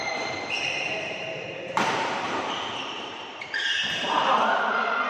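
Badminton rally in a large echoing hall: rackets striking the shuttlecock, with one sharp hit about one and a half seconds in, and short high squeaks of court shoes on the floor.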